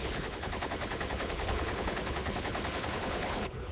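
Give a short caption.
Machine-gun fire.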